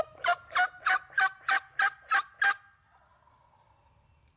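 Wild turkey yelping close by: a series of about ten loud, evenly spaced yelps, roughly three a second, that stops a little under three seconds in.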